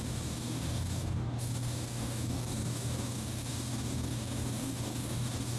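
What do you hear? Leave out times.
Automotive paint spray gun hissing with compressed air as it lays down paint. The hiss breaks off briefly several times as the trigger is let go between passes, over a steady low hum.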